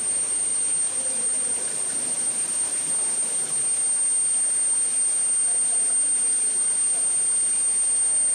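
Quench water spraying under pressure from induction coils onto hot steel shafts on a CNC induction hardening machine: a loud, steady hiss, with a constant high-pitched whine running through it.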